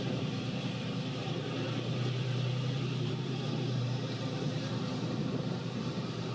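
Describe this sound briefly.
A tour boat's engine running steadily with a low hum, under a rush of wind and churning water.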